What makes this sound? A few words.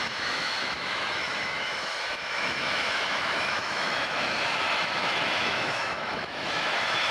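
jet engine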